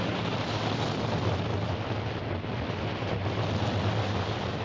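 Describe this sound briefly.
Wind rushing over the microphone in open-air flight.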